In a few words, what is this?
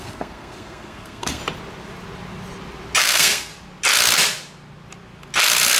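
power tool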